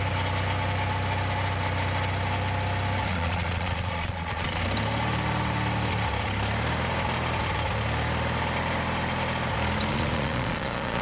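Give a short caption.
Small gasoline engine of a Waterous skid-mounted fire pump running just after starting.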